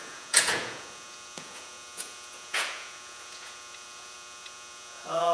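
A steel tool chest drawer on auto-close slides runs shut with a short clatter about half a second in. A few faint clicks and a second, softer noise follow, over a steady electrical hum.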